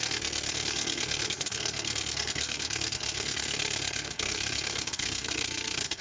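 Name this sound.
aero engine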